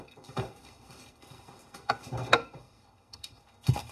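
Raw potato wedges being set into a cooking pan by hand, with about five short knocks and clatters of potato, bowl and pan; the loudest comes about two and a half seconds in, with another near the end.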